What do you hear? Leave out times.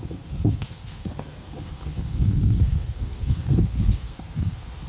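German Shepherd puppies playing and scuffling on grass.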